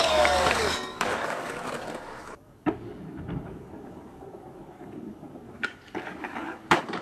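Skateboard on concrete: wheels rolling, with scattered sharp clacks of the board. Near the end a tail pop is followed about a second later by a hard landing clack, the loudest sound.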